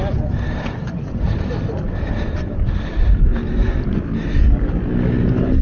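Voices of people talking around the camera, words not clear, over a low rumble of wind buffeting the microphone, with a few louder gusts in the second half.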